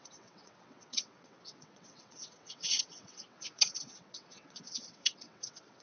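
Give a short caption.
Paper flower petals rustling and crinkling as fingers pinch and press them into place: faint, irregular scratchy ticks, some grouped in short flurries.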